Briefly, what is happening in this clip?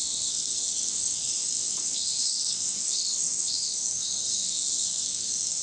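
Cicadas shrilling in a steady, high-pitched drone.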